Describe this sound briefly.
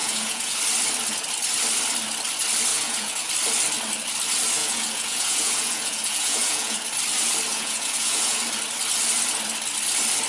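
Supercharged V8 of a front-engine dragster running at a fast idle.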